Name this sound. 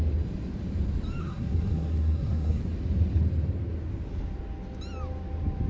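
kitten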